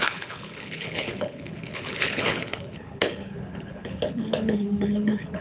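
A metal utensil clinking and knocking against a stainless steel cooking pot, with one sharp knock about halfway through, while instant noodles are cooked. A short low steady tone sounds near the end.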